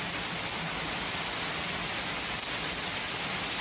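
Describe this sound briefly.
Steady rain falling in an even hiss, with a few sharper drop ticks now and then.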